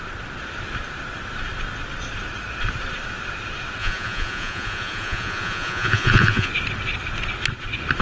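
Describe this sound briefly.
Bicycle riding on a city street, heard from a camera mounted on the bike.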